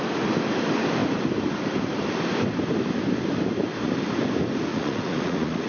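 Rough surf breaking, with strong wind buffeting the microphone in a steady rushing noise.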